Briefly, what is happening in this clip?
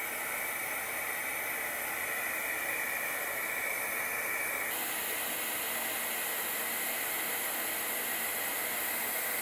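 Portable gas stove burner fitted with a radiant heater mesh, hissing steadily.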